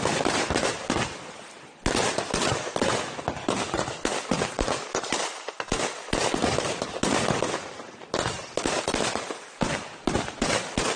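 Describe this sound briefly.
Aerial fireworks display: volley after volley of shells bursting in dense runs of sharp bangs and crackling reports.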